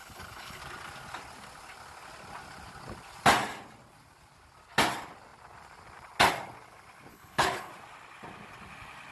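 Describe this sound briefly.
Hyundai dump truck's diesel engine running steadily at idle.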